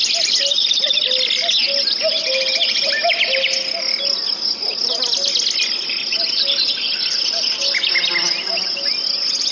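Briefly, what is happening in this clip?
Insects trilling steadily at a high pitch, cricket-like, with birds calling and chirping over them in short, quickly repeated phrases throughout.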